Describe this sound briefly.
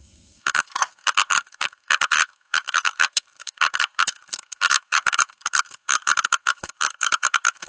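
Chisel work in walnut. It opens with two groups of sharp knocks, like mallet strikes on the chisel.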